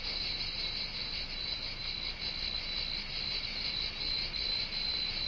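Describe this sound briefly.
Steady chorus of insects chirring: a dense, high-pitched trill that goes on without a break.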